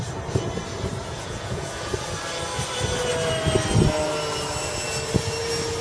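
Twin electric motors and propellers of a scale DC-3 model aeroplane whining as it flies overhead. The pitch drops gently as it passes.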